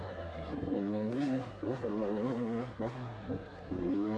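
KTM motocross bike engine under race throttle: the revs fall off at first, then climb and drop again and again as the throttle is rolled on and off.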